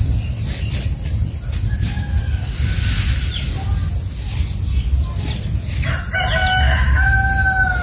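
A rooster crowing: a fainter call about one and a half to two and a half seconds in, then a longer, clearer crow about six and a half seconds in that drops in pitch at its end. A couple of sharp knocks near the end.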